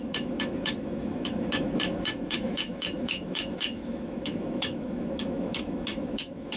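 Hand hammer striking red-hot steel held over a bending jig on an anvil, bending the end of a flint striker around. The blows come about three half a second in short runs with brief pauses, each a sharp ringing metal strike.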